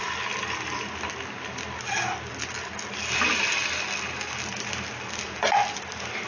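Paniyaram batter sizzling as it is ladled into the hot, oiled wells of a nonstick paniyaram pan, swelling about halfway through. About five and a half seconds in, the ladle knocks once against the pan.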